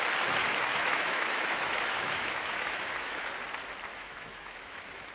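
Audience applauding, the clapping fading out over the second half.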